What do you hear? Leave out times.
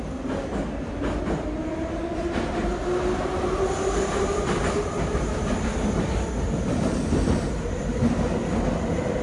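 Saint Petersburg Metro train pulling out of a station, heard from inside the car. The traction motors' whine rises steadily in pitch as the train speeds up, over a rumble of wheels on rails that grows louder.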